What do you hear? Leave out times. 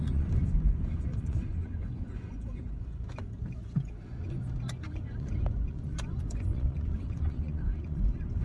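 Car cabin noise while driving: a steady low engine and road rumble whose pitch shifts a few times, with scattered short clicks and knocks.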